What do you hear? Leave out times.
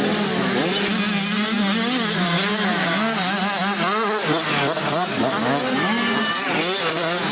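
Several motocross bikes racing on a dirt track, their engines revving up and down in overlapping, constantly shifting pitches as riders accelerate and back off.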